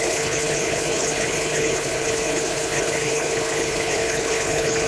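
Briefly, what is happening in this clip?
Aquarium filter pump running: a steady hum with an even wash of moving, bubbling water over it.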